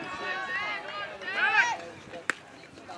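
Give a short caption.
Spectators and players calling out across a baseball field, several voices overlapping, some high-pitched and drawn out.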